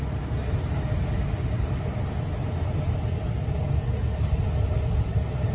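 Steady low background rumble with a faint constant hum above it; no distinct events.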